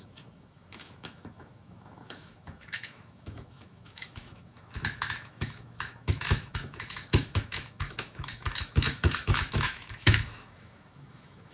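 Handheld tape runner laying adhesive onto the back of a paper die-cut word in short strokes: a run of irregular clicks and crackles starting about halfway through, ending with a louder knock.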